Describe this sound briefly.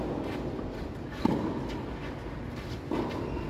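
Tennis ball struck back and forth in a rally.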